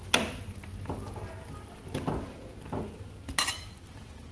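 A utensil knocking and clinking lightly against an aluminium cooking pot and a ceramic plate, about five short knocks spaced across a few seconds, as boiled eggplant is lifted out of the pot.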